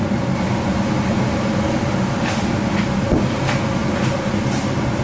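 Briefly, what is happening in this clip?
Steady machinery hum of a candy-factory workshop, an even drone with a few faint light knocks scattered through it.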